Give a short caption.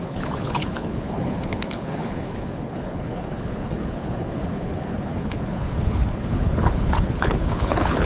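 Ocean surf washing over a rock ledge, a steady rushing with wind on the microphone.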